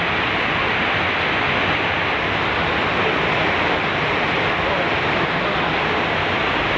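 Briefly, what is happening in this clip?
Heavy rain pouring down in a steady, loud hiss.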